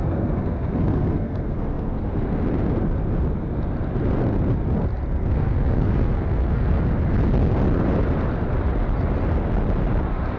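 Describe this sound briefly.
Heavy wind rumble buffeting a handheld camera's microphone while riding an electric skateboard along a paved path.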